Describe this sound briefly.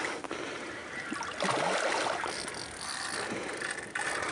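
Fishing reel clicking, its ratchet working as a hooked carp is played in close.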